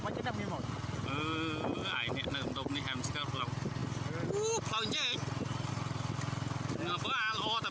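Small motorcycle engine running steadily while riding along a dirt track.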